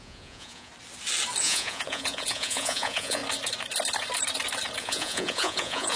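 Hamster exercise wheel spinning with a rapid, even clatter, starting about a second in.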